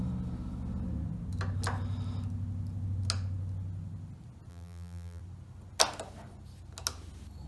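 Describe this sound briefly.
Small metallic clicks and taps as a steel snap ring is worked into its groove over a U-joint bearing cap in a driveshaft yoke.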